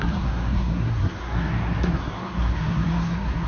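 Steady low motor hum, with a sharp knock right at the start.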